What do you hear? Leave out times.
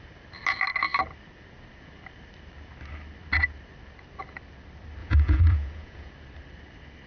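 Underwater sound at a reef camera.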